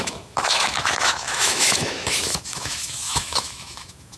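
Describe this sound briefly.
Paper sticker sheets rustling and crinkling as they are handled.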